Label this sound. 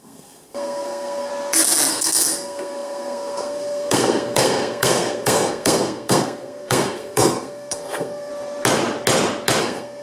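hammer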